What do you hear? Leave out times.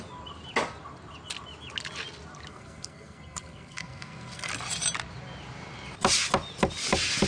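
Kitchen knife chopping on a wooden chopping board.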